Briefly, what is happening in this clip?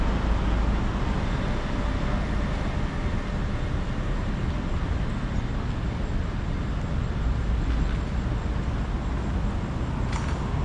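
A motor vehicle driving past on a road.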